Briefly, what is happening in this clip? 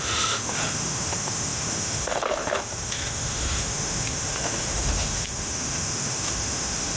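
Steady high-pitched chirring of insects throughout, with a few brief eating sounds from noodles being eaten with chopsticks out of a plastic tray.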